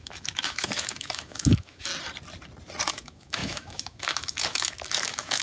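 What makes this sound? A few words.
candy wrapper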